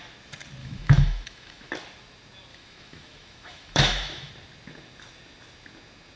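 A few light knocks and dull bumps, then one sharp crack about four seconds in that rings out with a long echo in a large arena.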